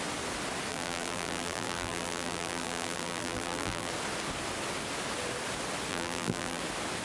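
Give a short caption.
Distant fireworks: short sharp pops and bangs at irregular intervals, about a dozen, over a steady rushing noise.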